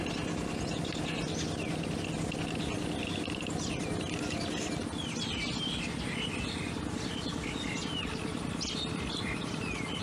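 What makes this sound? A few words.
bird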